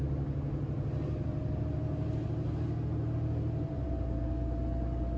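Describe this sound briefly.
Cummins ISL9 inline-six diesel of a New Flyer D60LFR articulated bus running under way, heard from inside the cabin.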